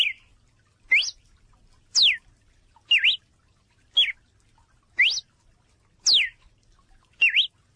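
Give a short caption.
Red-cowled cardinal calling.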